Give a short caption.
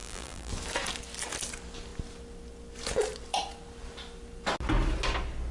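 Kitchen handling sounds from baking: a string of light clicks, knocks and crinkles from utensils and food being handled.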